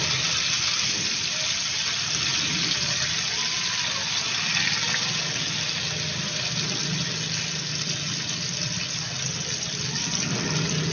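Masala-coated fish pieces deep-frying in hot oil in a wok, a steady sizzle with a low hum underneath.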